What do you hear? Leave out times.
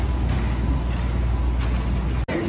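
City street traffic noise: a steady low rumble of passing vehicles.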